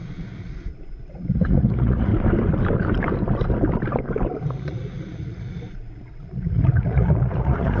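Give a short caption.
Scuba diver breathing through a regulator underwater.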